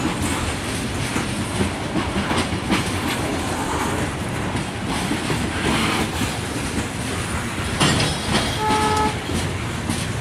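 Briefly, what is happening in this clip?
A Norfolk Southern coal train's hopper cars roll past close by: a steady heavy rumble with the clickety-clack of steel wheels over the rail joints and scattered sharp clicks.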